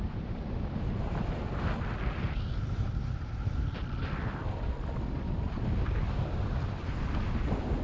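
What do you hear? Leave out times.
Airflow of a hang glider in flight buffeting the wing-mounted camera's microphone: a steady, heavy wind rush with no let-up.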